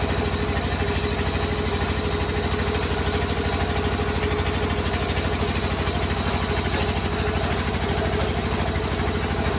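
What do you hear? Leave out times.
Large sawmill band saw running steadily, a constant machine hum with no breaks.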